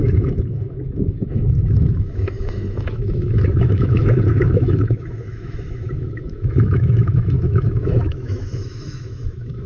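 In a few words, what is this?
underwater water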